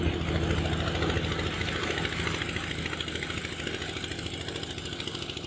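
Boat engine running steadily with a fast, even beat, fading slightly, then cutting off suddenly near the end.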